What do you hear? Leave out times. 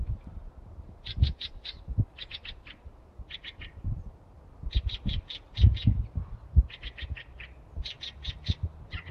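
Songbirds singing in a spring forest.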